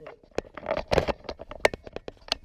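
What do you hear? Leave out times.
Handling noise as a camera is picked up and repositioned close to its microphone: irregular sharp knocks and taps with rubbing and rustling between them.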